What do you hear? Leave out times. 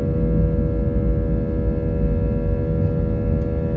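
Airliner turbofan engine at takeoff thrust, heard from inside the cabin over the wing: a loud, steady drone of several whining tones over a deep rumble.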